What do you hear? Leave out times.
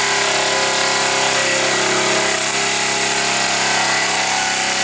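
Power hammer running continuously, its dies rapidly hammering a sheet-metal panel being shaped.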